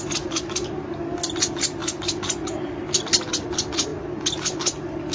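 Irregular soft clicks, a few a second, as the lovebird chick nibbles and clicks its beak against fingers and glove, over a steady low hum.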